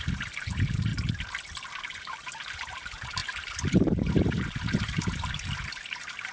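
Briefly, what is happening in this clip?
Water trickling and dripping off moss into a small pool, a steady splashing hiss, with deep gusts of wind buffeting the microphone now and then.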